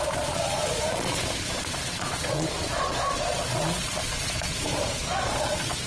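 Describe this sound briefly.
Chayote strips and chicken sizzling in a hot wok.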